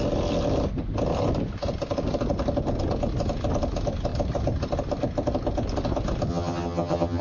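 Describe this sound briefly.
Sailboat's jib sheet winch being worked to sheet in hard.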